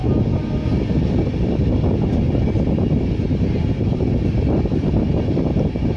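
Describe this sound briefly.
Express passenger train running, heard from its open doorway: a loud, steady rumble of wheels on the track.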